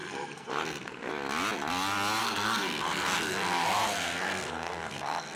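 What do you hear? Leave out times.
Motocross dirt bikes racing, their engines revving up and down through the gears.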